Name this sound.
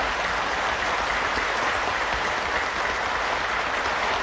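audience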